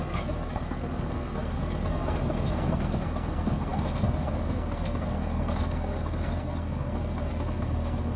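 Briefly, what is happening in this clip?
Caterpillar D3K crawler dozer's diesel engine running steadily under load as the blade pushes soil and rocks, with scattered short clicks and clanks through it.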